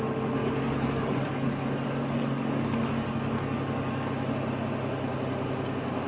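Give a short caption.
An MCI D4500CL coach with a Cummins ISM diesel and Allison automatic transmission cruising at highway speed, heard from inside the passenger cabin: a steady engine drone over loud tyre and road noise. The engine note shifts slightly in places.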